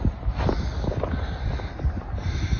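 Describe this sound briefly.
Footsteps crunching through packed snow at a walking pace.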